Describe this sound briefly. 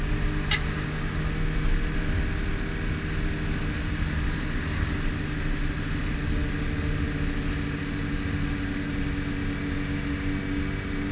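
Sport motorcycle's engine running at steady highway cruising speed, under heavy wind rumble on the bike-mounted microphone.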